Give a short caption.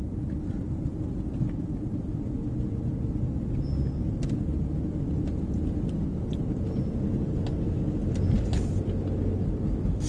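Car driving on a paved mountain road, heard from inside the cabin: a steady low rumble of engine and tyres.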